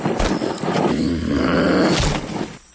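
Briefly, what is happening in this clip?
Boots scuffing and stepping on gravelly dirt, with a few sharp thumps.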